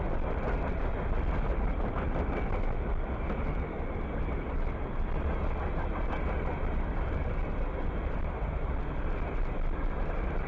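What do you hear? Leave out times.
Freight train of open-top hopper cars rolling past close by: loud, steady clatter and rumble of steel wheels on rail, with frequent sharp clicks.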